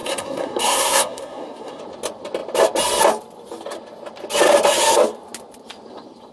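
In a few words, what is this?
electric screwdriver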